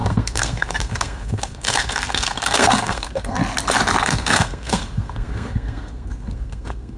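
Foil wrapper of a Topps Star Wars Galaxy trading card pack being torn open and crinkled by hand, loudest between about one and a half and four and a half seconds in. It is preceded by light rustling as the pack is pulled from the box.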